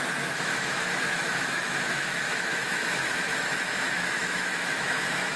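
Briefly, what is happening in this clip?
Steady jet noise inside the rear cockpit of a Eurofighter Typhoon in flight: its twin Eurojet EJ200 turbofans and the rush of air, an even hiss.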